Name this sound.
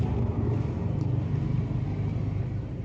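vehicle engine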